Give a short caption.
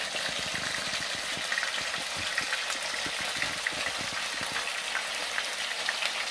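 Burger patties sizzling in a frying pan: a steady hiss with small crackles and pops.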